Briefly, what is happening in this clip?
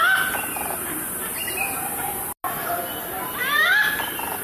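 Malabar grey hornbill giving its cackling call.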